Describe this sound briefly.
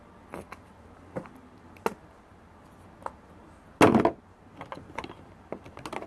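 Plastic containers of a toy slime-making kit being handled on a table: scattered light clicks and taps.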